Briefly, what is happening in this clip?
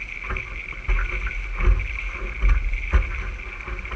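Water rushing and splashing along the hull of an RS600 dinghy sailing at speed, with wind buffeting the microphone.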